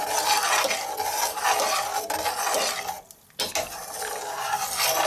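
Metal spoon stirring and scraping around a stainless steel saucepan of buckwheat in water, pausing briefly a little past halfway before stirring again.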